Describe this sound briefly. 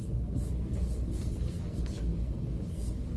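Felt-tip marker writing on a whiteboard: a quick run of short scratchy strokes as an equation is written out, over a steady low hum of the room.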